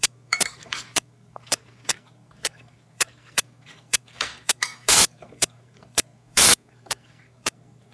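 Sharp clicks ticking evenly about twice a second over a low steady hum, with two louder, longer knocks a second and a half apart past the middle.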